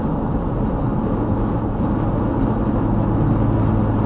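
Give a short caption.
Car driving at highway speed: steady tyre and engine noise.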